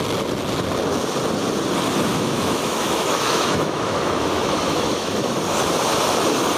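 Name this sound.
wind noise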